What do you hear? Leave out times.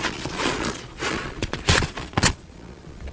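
Diamond painting canvas and its protective release paper rustling and crinkling as they are handled.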